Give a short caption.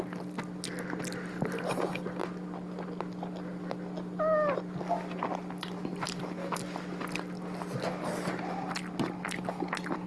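Close-miked mouth sounds of eating duck curry and rice by hand: wet chewing, biting and lip smacks in a steady stream of small clicks, over a steady low hum.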